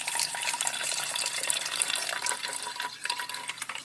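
Vinegar-and-water solution poured from a small plastic cup into an empty 2-litre plastic soda bottle: a steady trickle of liquid into the bottle that tapers off near the end.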